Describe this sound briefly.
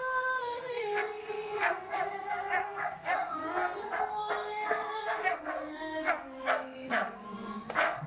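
Several police K-9 dogs barking excitedly.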